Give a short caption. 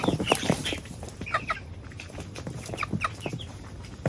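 A flock of white broiler chickens calling continuously, a steady stream of short high chirps and clucks, with feet scratching in straw.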